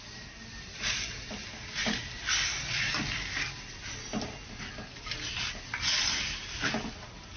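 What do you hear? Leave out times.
Pork cubes and onions sizzling in a stainless steel wok while a metal spatula stirs and scrapes them in irregular strokes.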